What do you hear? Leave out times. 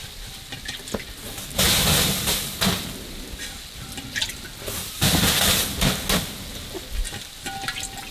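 Ash and glowing embers being scraped and raked over a clay hearth floor.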